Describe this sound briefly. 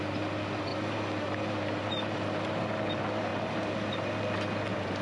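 Case crawler dozer's diesel engine running under load as it pushes rock and rubble.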